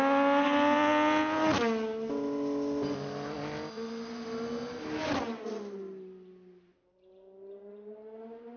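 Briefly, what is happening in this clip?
Street motorcycle engine revving and accelerating, its pitch climbing and dropping again and again in several short takes cut together.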